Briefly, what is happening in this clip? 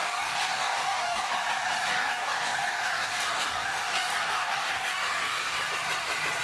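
LNER A4 streamlined steam locomotive hauling a passenger train past, its exhaust and the coaches' wheels on the rails making a steady, continuous noise.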